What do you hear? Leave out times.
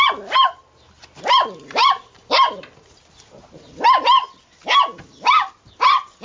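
Laika puppies yapping in quick runs of short, high barks, with brief pauses between the runs.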